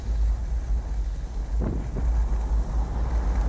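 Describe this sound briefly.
Wind buffeting the camera microphone during a downhill ski run, a heavy rumble with the hiss of skis scraping over the snow.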